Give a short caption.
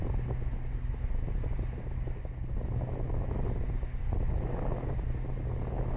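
Beechcraft Baron G58's twin Continental IO-550 six-cylinder engines and propellers running steadily, a constant drone heard inside the cabin.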